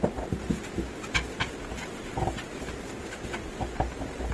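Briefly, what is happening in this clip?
Kitchen knife pressing and rocking through a thin sheet of rolled dough on a wooden board, making a string of irregular knocks and taps as the blade meets the wood.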